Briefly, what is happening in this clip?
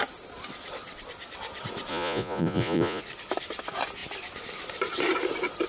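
Metal camping pots, lids and a kettle clinking and knocking in scattered short strikes as they are nested together and packed into a fabric stuff sack, over a steady high chirring of insects.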